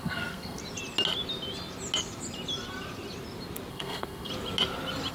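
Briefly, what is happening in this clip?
Small birds chirping and calling in the background.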